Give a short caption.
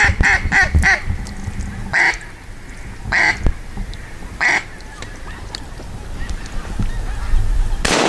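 Mallard duck call blown by a hunter: a quick run of about seven quacks.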